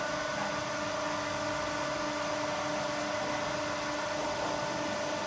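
Automatic mattress compressing and packing machine running, a steady mechanical hum with several constant tones.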